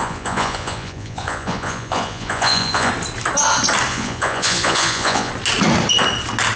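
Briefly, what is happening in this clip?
Table tennis ball clicking back and forth off the rubbers of the bats and the table top during a rally: a quick, irregular run of sharp knocks, with a few short high squeaks between them.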